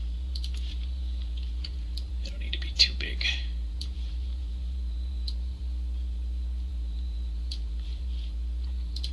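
Sparse, irregular computer mouse clicks, about ten of them, over a steady low hum. A brief vocal sound comes about two and a half seconds in.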